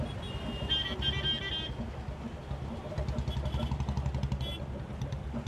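Riding two-wheeler in busy traffic: a steady low rumble of wind on the microphone and engine noise. A vehicle horn honks several short times about half a second in, with single short toots near the middle.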